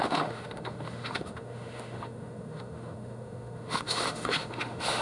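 Packaging being handled by hand: a few short rustles and scrapes near the start and again around four seconds in, with a quieter stretch between.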